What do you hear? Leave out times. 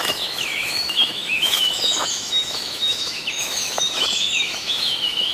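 Spring woodland birdsong: several birds singing at once in a continuous chorus of high chirps and trills, broken by scattered sharp clicks.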